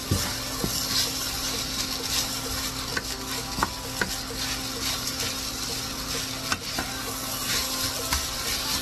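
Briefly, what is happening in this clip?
Julienned potato strips sizzling as they fry in a nonstick frying pan, stirred and turned with a wooden spatula, with frequent light clicks and scrapes of the spatula against the pan over a steady sizzle.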